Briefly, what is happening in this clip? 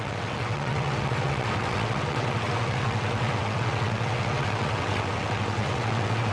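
Class 55 Deltic diesel locomotives' Napier Deltic two-stroke engines running with a loud, steady low drone as one Deltic draws slowly out of the tunnel past another standing Deltic.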